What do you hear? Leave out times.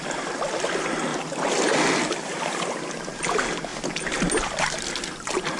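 Stream water splashing and sloshing around wading legs and a landing net as a hooked brown trout is brought in and netted, in irregular short bursts.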